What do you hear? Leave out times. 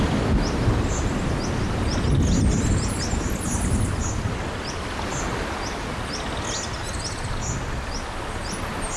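Rain falling with thunder rumbling and birds chirping.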